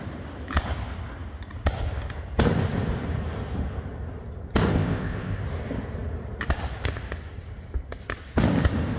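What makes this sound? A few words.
fireworks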